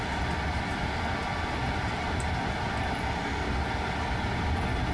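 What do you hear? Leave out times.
Running noise of a railway couchette car heard from inside while the train is moving: a steady low rumble of wheels on rail that swells louder several times.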